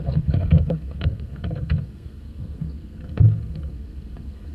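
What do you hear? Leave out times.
Irregular knocks and taps, about a dozen clear ones, with low thumps between them over a steady low rumble.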